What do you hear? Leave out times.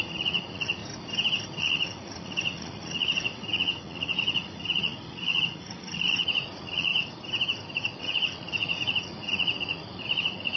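Mole cricket calling.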